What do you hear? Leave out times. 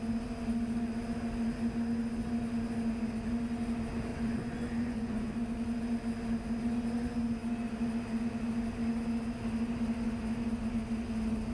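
Multirotor drone's DJI 2212 motors and 9-inch propellers in flight, a loud steady hum, heard from the GoPro carried on the drone.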